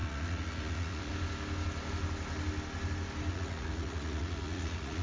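Boat engine running steadily while the boat is underway, a continuous low drone.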